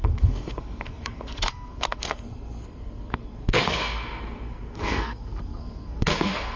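Umarex Air Javelin Pro air-powered arrow rifle firing: light clicks of the arrow being loaded, then a sharp report about three and a half seconds in that trails off in a hiss. A second, similar sharp report comes near the end.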